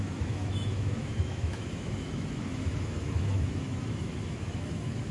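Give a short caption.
Steady low rumble and rushing hiss of the gas burner heating a large pot of boiling water for noodles.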